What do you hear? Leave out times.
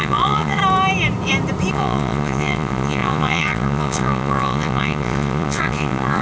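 Steady engine and road drone inside the cab of a moving semi-truck, with a woman talking over it.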